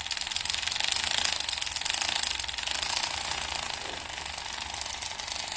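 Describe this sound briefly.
Small DC motor running a homemade mini V-twin engine model through rubber belts, its plastic pistons and crank making a fast, even clatter.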